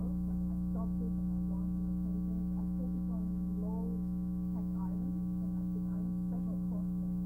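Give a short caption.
Loud, steady hum with many overtones that does not change, and a woman's voice talking faintly underneath it.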